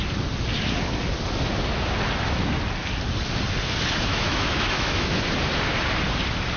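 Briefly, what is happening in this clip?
Small waves breaking and washing up a sandy beach, in gentle surges, with wind rumbling on the microphone.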